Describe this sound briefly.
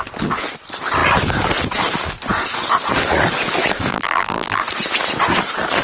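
Alaskan Malamute vocalising close to the microphone in a quick run of short sounds.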